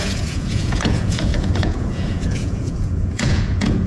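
Light clicks and taps of hand tools working on the fuel filter housing of a mini excavator, with a sharper knock about three and a half seconds in.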